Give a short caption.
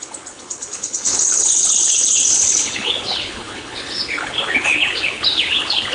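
Small songbirds chirping and twittering.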